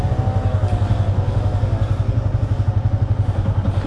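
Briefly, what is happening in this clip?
Motorbike engine running steadily while riding, with a rapid, even throb.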